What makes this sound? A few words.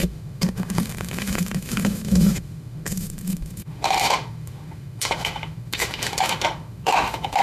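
handling noise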